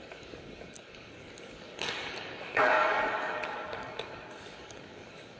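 Ice hockey stick blade tapping a puck on the ice in light scattered clicks. About two seconds in there is a hard knock, then a louder sharp impact that rings and echoes through the arena for over a second.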